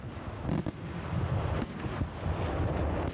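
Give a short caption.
Daytime fireworks.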